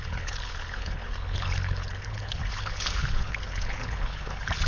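Wet splashing and squelching of hands groping through shallow muddy water and mud, with many short irregular splashes and drips, over a steady low rumble.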